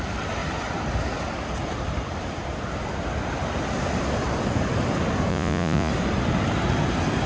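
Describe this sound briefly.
Ocean surf breaking and washing over a sandy, rocky shore, a steady rushing noise with wind on the microphone.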